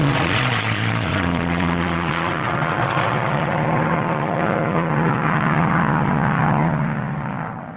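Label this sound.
drone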